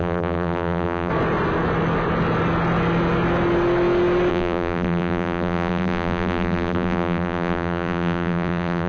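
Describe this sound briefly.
Race car engine running loud, heard from inside its stripped, roll-caged cabin at a fairly steady pitch.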